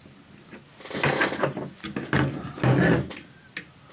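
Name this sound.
metal chassis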